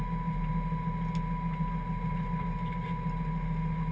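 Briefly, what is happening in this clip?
Toyota 1JZ 2.5-litre straight-six in a Ford Escort idling steadily, heard from inside the car, with a thin steady high tone over the engine hum.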